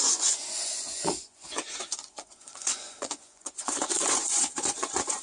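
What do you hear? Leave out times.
Plastic wrapping being slit and pulled off a metal DVD tin: crinkling and rustling, broken by sharp clicks and knocks as the tin and the DVD cases inside are handled.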